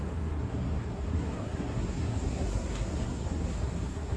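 Steady low rumble of outdoor street background noise, with a faint hiss over it and no other clear event.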